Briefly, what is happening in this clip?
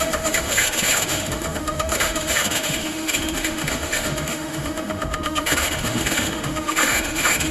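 Centre lathe running while a parting tool cuts a groove into a spinning brass bar supported by a rotating centre. The cut is a fast, even rattle.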